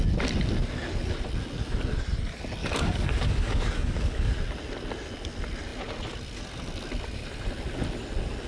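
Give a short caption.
Specialized Enduro 29 mountain bike rolling down a dirt singletrack: tyre noise on dirt with the bike rattling and knocking sharply over bumps a handful of times. Wind buffets the handlebar camera's microphone.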